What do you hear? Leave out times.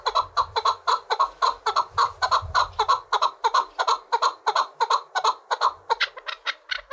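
Chukar partridge giving its rally call.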